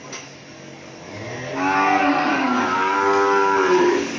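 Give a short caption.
Cattle mooing.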